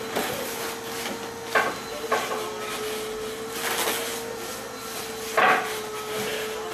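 Wooden horse and leather saddle knocking and rubbing as a child climbs on and shifts her weight: a few sharp knocks, the loudest about three-quarters of the way through, over a steady faint hum.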